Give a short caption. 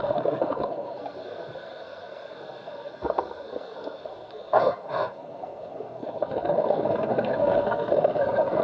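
Scuba regulator breathing heard underwater.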